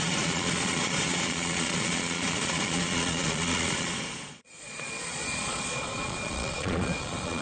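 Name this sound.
train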